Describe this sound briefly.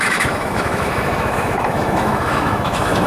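Motor scooter engines idling steadily.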